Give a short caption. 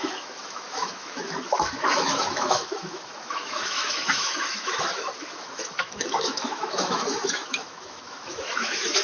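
Seawater sloshing and gurgling among concrete breakwater tetrapods as waves wash in and drain out, in uneven surges.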